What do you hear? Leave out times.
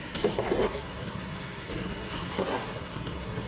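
A slotted metal spoon stirring and turning fried rice in a nonstick pot over a lit gas burner: a steady low sizzle, with irregular scrapes and knocks of the spoon against the pot.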